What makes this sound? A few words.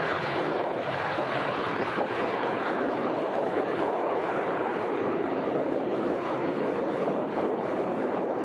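jet engine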